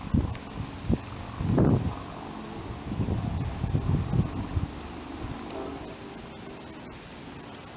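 A cricket chirping in a steady, even pulse, with low bumps and rustling from the camera being handled, the loudest bump about two seconds in.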